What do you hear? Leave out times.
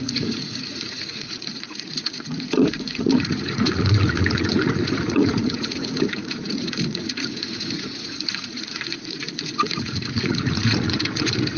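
Underwater ambience on a rocky seabed: a steady scatter of small clicks and crackles.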